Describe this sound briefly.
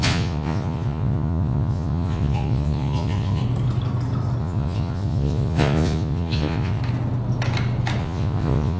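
Lemon juice poured from a bottle into a small cup, with a few sharp clicks and knocks of the bottle cap and bottles on a steel table.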